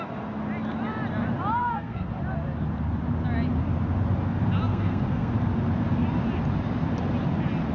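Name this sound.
shouting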